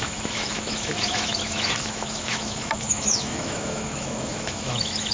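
A steady, high-pitched insect drone with scattered short bird chirps over it. One sharp click about three seconds in.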